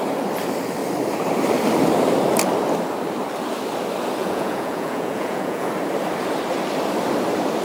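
Waves washing on the shore with wind, a steady rush that swells briefly about one and a half seconds in.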